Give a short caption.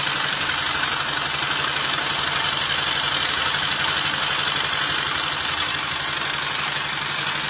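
Hightex 72008 heavy-duty pattern sewing machine running steadily as it stitches multi-layer polyester webbing.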